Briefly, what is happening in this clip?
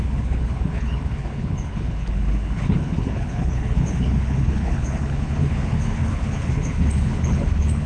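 Jeep Wrangler driving along a bumpy dirt track: a steady low rumble of engine and road noise, with scattered knocks and rattles.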